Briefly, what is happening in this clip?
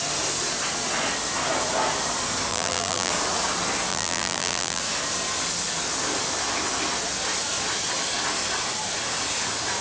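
Compressed-air siphon-feed paint spray gun hissing steadily as it sprays paint onto a steel chassis frame.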